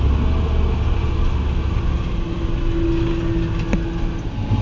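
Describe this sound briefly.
Fendt 939 tractor engine running steadily under load, a low drone and rumble heard from inside the cab as it drives through a maize field beside a forage harvester.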